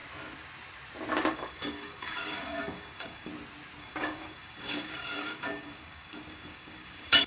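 Shakkarpare dough pieces sizzling steadily in hot oil in a kadai over a low flame. A steel slotted spoon scrapes and clinks against the pan several times as the fried pieces are lifted out. A sharp metal knock comes about seven seconds in.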